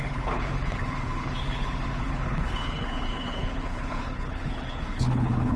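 Vehicle engine running steadily in street traffic, with a louder, pulsing engine coming in about five seconds in.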